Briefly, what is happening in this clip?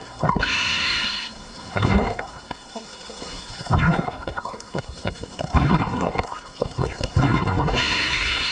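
A scuba diver's regulator breathing underwater.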